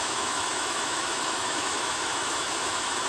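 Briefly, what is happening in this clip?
Homemade wood-fired turbo burn barrel built around a 6.0 Powerstroke diesel turbocharger, running like a jet.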